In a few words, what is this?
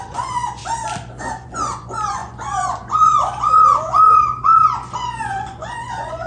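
puppy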